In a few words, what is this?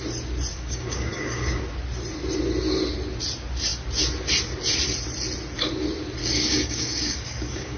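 straight razor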